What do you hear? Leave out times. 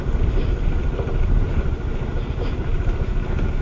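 SYM Cruisym 250 scooter ridden slowly down a loose gravel track: a steady rumble of tyres on gravel and engine, with scattered knocks from stones.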